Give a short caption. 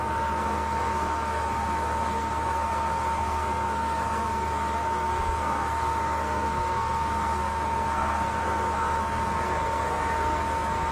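Steady background hiss and low hum with a constant high whine, the electrical and recording noise under a wordless screen recording.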